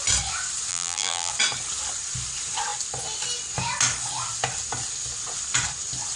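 Vegetables in sauce sizzling in a non-stick kadai while a wooden spatula stirs them, with about five sharp knocks and some scrapes of the spatula against the pan.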